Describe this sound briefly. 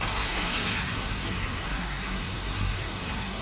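A car engine starting and running.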